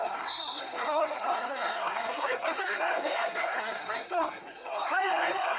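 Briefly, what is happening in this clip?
Spectators' chatter: several voices talking over one another, none clearly, with louder stretches now and then.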